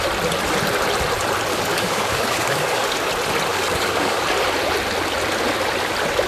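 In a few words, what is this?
stream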